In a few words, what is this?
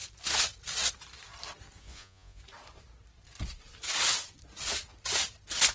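woodworking tool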